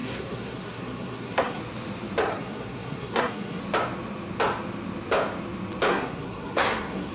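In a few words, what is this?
hammer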